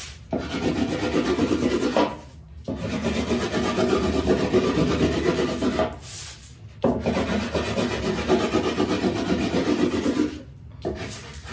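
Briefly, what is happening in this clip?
Paperweight rubbed hard back and forth over brown kite paper on a wooden table, burnishing a shiny star pattern ('kaudi') into the paper.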